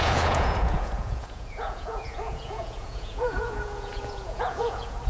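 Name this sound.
gunshot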